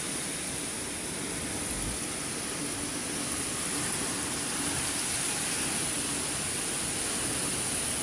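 Heavy thunderstorm downpour: a cloudburst of rain pouring steadily as a continuous hiss.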